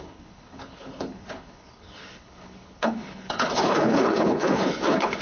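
Light knocks, then about three seconds in a loud rough scraping and rattling for about two seconds as the rusted sheet-metal cover on top of a John Deere 112 mower deck is worked loose by hand.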